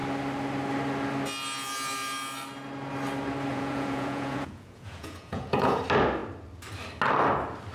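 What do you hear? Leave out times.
Table saw running steadily while box-joint fingers are cut on a sled.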